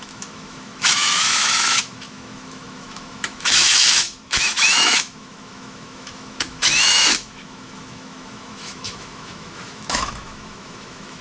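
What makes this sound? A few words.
cordless power tool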